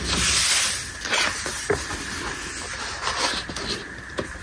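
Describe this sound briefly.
Pages of a thick photobook being turned by hand: several soft paper swishes and rustles, with small taps and clicks of fingers on the paper between them.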